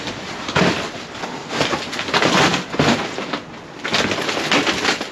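Irregular footsteps knocking and crunching on a wooden floor strewn with debris, inside a small wooden room.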